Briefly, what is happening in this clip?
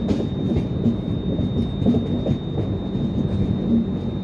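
Indian Railways passenger coaches running over the track, heard at an open door.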